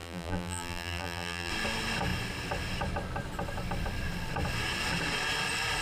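Brushless motors on a Tarot FY690S hexacopter ticking and stuttering irregularly, then a steady high whine from them about five seconds in. This is the sign of a motor/ESC fault.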